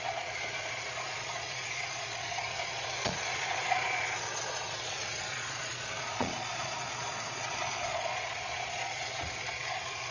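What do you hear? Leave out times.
1968 Ideal Motorific Boaterific toy outboard motor running steadily, its small electric motor whirring as the boat moves through bathtub water.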